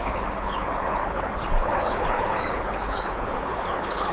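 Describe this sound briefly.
Steady rushing of whitewater rapids tumbling over rocks, with faint scattered clicks and short high chirps on top.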